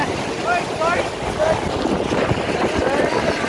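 Wind buffeting the phone's microphone over the running noise of a Mahindra Bolero pickup driving along, with brief shouts and voices from the riders standing in the open back.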